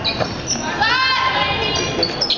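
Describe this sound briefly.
Basketball game play on a hardwood gym court: the ball bouncing as it is dribbled.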